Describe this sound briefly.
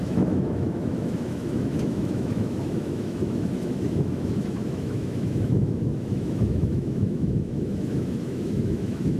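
Thunder rolling over steady rain.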